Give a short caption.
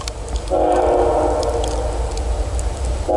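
CSX diesel freight locomotive's air horn sounding a chord of several tones in two long blasts.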